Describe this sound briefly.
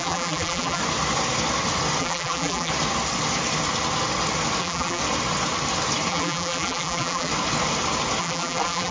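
Whirlpool Supreme belt-drive top-load washer filling: water gushes steadily from the fill inlet into the tub over the clothes.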